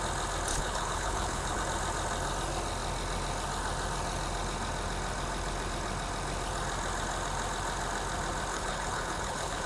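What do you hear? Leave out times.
A 2006 Honda Odyssey's 3.5-litre V6 idling faintly and steadily on its cold-start idle as it warms up.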